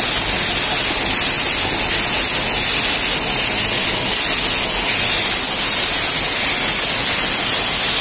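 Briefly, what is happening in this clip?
Lollipop-making machinery running steadily: a loud, even hiss-like din that is strongest in the highs and never lets up.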